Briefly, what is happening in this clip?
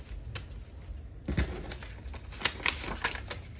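Paper dollar bills rustling and flicking as they are counted out and slid into a cash envelope: a run of irregular crisp clicks and crinkles.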